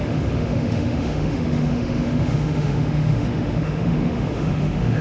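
Steady low rumble and hum of a supermarket aisle's background noise.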